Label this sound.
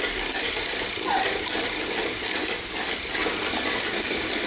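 puppies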